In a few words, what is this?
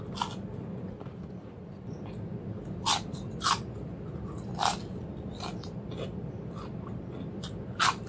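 potato chips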